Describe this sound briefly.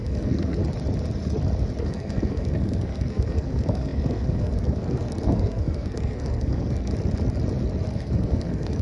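Wind buffeting the microphone and bike tyres rolling over brick pavers, a steady low rumble.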